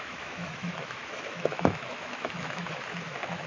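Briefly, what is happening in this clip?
Steady rain hissing.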